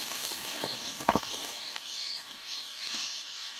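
Outdoor ambience of dry grassland with faint high-pitched chirping, and a single sharp click about a second in.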